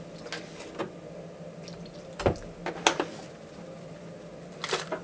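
Light handling sounds at a stainless pot of mashed potatoes, a few short knocks with a sharper one about two and a half seconds in and a cluster near the end, over a faint steady hum.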